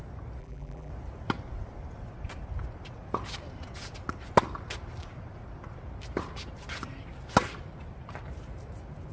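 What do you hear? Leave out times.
A tennis groundstroke rally on a hard court.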